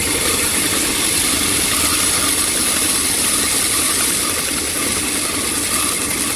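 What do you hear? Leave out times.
Band saw running, its blade cutting through a thick pine board with a steady hissing rasp.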